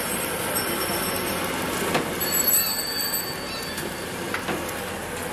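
Hot oil sizzling steadily in a large wok of deep-frying dough-coated chicken balls. A thin, high squeal joins in around the middle for about a second and a half, and there are two short clicks.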